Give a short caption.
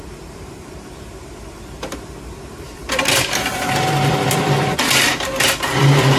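Canon all-in-one inkjet printer (E410/MG3070 series) running its paper feed mechanism.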